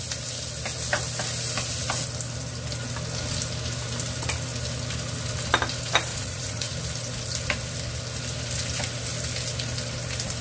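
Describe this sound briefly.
Garlic and vegetables frying in butter in a nonstick pan, sizzling steadily, with a wooden spatula stirring and now and then knocking against the pan. A steady low hum runs underneath.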